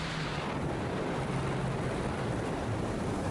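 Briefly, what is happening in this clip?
Small open-frame snowmobile running under way across snow.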